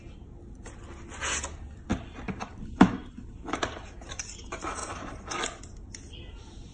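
A plastic tripod stand for a ring light being handled and lifted out of its box: a run of sharp clicks and knocks, the loudest about two and a half seconds in, with short bursts of plastic and packaging rustle between them.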